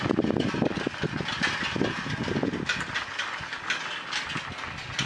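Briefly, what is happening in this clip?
Motorcycle engine idling close by while a small car drives past.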